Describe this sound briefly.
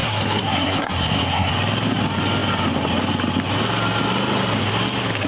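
Off-road Jeep's engine revving hard on a steep dirt hill climb, its pitch rising and falling again and again as the driver works the throttle.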